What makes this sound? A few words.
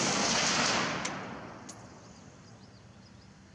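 rifle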